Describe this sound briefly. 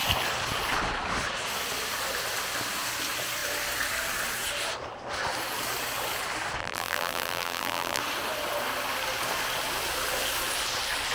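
Indoor mall fountain: water splashing steadily into its basin as a continuous rushing hiss, dropping away briefly a few times.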